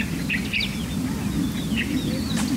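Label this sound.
bird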